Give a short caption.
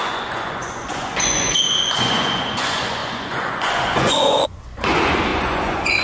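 Table tennis ball being hit back and forth, each stroke off a racket and bounce on the table a sharp click with a short high ping, in uneven runs of rallying with pauses between points. The clicks carry a hall echo.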